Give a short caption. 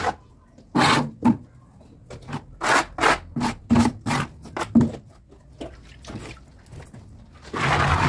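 Tool scraping through cement mortar mixed with fine gravel.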